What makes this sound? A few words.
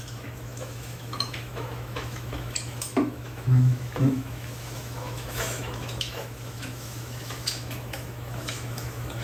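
cutlery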